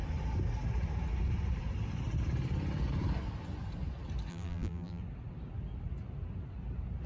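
A golf club striking a ball on a fairway shot: one sharp, clean click near the end, over a steady low rumble of open-air background.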